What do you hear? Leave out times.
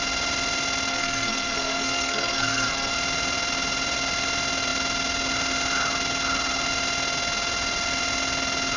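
Steady electrical hum: a constant buzz made of several fixed tones stacked from low to high over a faint hiss, unchanging in level.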